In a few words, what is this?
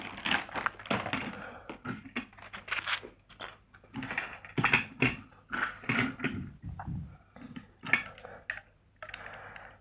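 plastic bag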